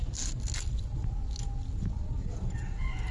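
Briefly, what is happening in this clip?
Chickens calling in the yard.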